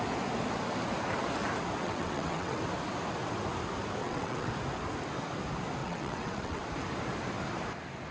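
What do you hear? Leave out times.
Mountain river rushing over rocks and small rapids.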